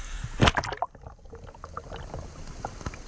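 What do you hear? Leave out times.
Water splashing and sloshing against a camera at the surface of a river.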